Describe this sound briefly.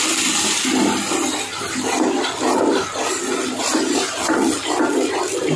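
Wooden spoon stirring boiled potato paste into hot oily masala in a large aluminium pot.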